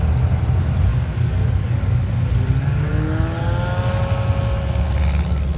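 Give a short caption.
Aerolite 103 ultralight's engine and propeller running at a steady hum.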